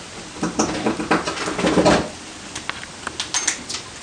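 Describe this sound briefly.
Capybara making short clicking squeaks in bursts.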